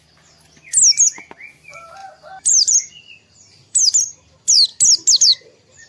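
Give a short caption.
White-eye (pleci) singing.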